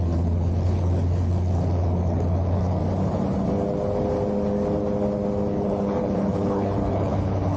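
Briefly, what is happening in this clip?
Steady drone of a small propeller aircraft's engines heard inside the cabin.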